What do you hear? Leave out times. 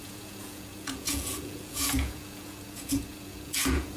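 Plastic carriage being slid and fitted onto steel linear rails: a scattered series of light clicks, knocks and scrapes of plastic on metal.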